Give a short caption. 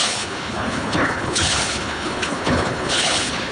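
Mechanical double-action power press running continuously through blank-and-draw strokes.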